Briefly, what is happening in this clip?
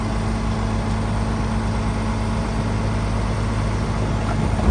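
Diesel engine of heavy earthmoving machinery running steadily.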